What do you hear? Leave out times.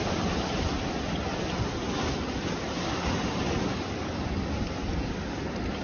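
Ocean surf breaking on the shore.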